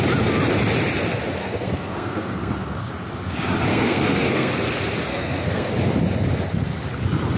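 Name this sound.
ocean waves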